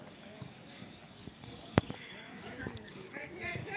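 Distant shouts and voices of players during an outdoor football match, with one sharp thump about two seconds in.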